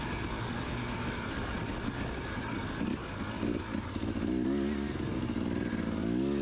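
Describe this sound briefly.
Husqvarna dirt bike engine being ridden hard on an off-road race course, its note rising and falling with the throttle.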